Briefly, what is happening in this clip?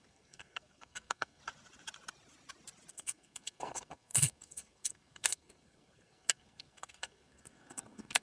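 Tiny screws and a screwdriver being handled on a metal laptop drive caddy and optical drive: faint, scattered clicks and light metallic rattles.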